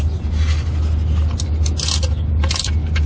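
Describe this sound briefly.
Light, irregular metallic clicks and scrapes from a ratcheting wrench and gloved fingers working a car's 14 mm oil-pan drain bolt loose, over a low steady hum.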